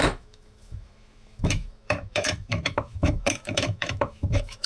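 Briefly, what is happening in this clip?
A wrench clicks on the nut of a crankshaft puller tool as it draws the aluminium engine case halves together, with a hammer tapping on the case in between. The taps help the countershaft through its bearing, where it is a little tight. The sound comes in short runs of rapid clicks, with single knocks in between.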